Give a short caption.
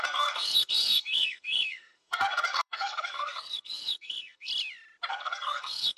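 Bird calls.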